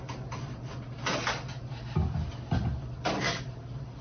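Burner assembly of a Lochinvar Noble gas boiler being pulled out of its housing by hand: metal sliding and scraping, with two dull knocks around the middle.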